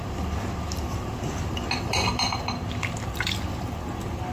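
Metal spoon clinking against a glass bowl while stirring milk into ground biscuit powder, a quick run of light clinks about two seconds in and a few more a little later.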